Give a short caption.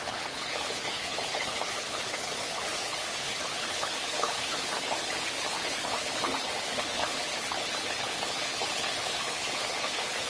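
Masala puris deep-frying in hot oil on a high flame.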